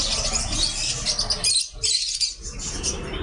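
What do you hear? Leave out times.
Many small caged parrots calling at once in a dense, shrill chatter of overlapping squawks and screeches.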